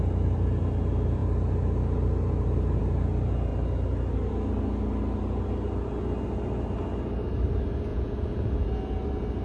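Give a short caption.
Steady low hum and whir inside a Kintetsu 7020 series electric train car standing in the station, from the car's ventilation and onboard equipment running.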